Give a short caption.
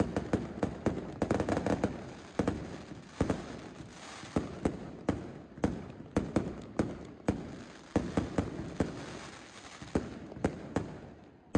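Fireworks display: a rapid run of sharp bangs and crackling from aerial shells and fountains.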